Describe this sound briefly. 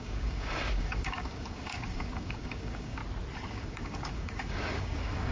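Irregular light metallic clicks and taps as a socket wrench and small hex bolts are worked on the cutter drum of a Makita 1901 electric planer, with the bolts of the blade clamp being turned and threaded in by hand.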